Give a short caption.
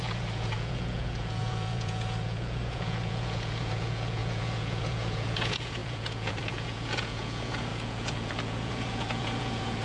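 Komatsu PC16 mini excavator's diesel engine running steadily while it pushes snow with a snow plow on the front.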